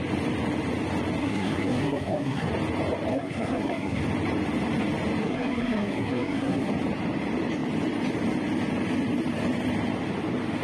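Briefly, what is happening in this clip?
Express passenger train running on the rails, heard from beside the coach: a steady rumble of wheels and running gear.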